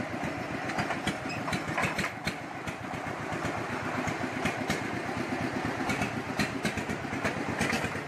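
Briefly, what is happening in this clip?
Single-cylinder horizontal diesel engine of a công nông farm truck running steadily, a fast even beat with scattered clanks and clatter from the bare chassis as it drives slowly.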